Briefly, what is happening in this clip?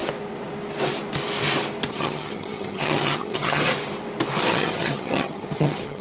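A hand handling a white cardboard iPad box on a wooden desk, sliding it and turning it over: a run of short scrapes and rustles with a few light taps.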